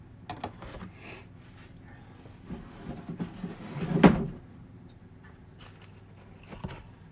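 A cardboard box and its packed plastic parts being handled during unboxing: light knocks and rustles of cardboard, with a louder bump about four seconds in.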